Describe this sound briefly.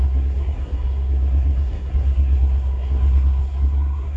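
Norfolk Southern diesel-electric freight locomotives working under power, with a heavy low engine rumble and a steady high whine.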